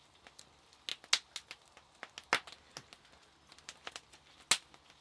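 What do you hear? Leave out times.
An axe splitting firewood on a chopping block.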